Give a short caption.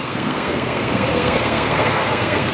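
Steady noise of road traffic, vehicles running.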